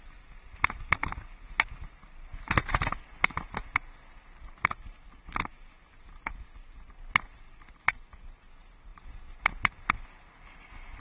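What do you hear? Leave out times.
A mountain bike clattering over a rough, rocky dirt trail on a descent. Irregular sharp knocks and rattles come as the bike jolts over rocks, over a steady rushing hiss.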